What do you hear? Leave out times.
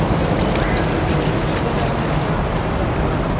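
Small fountain jets splashing into a pond.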